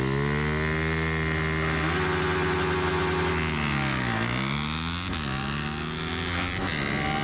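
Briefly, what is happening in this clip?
Motorcycle engine running hard as the bike is ridden.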